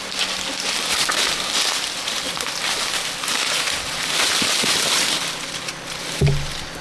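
Footsteps crunching through dry leaf litter and snapping twigs on a forest floor, with a burst of rustling about four seconds in as a trapped wild cock is grabbed among the ferns. A loud, sudden thump follows about a second later.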